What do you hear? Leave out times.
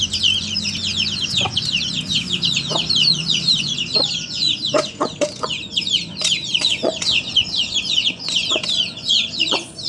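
A brood of young chicks peeping without pause, many high, falling peeps overlapping each other, with a few sharp clicks scattered through.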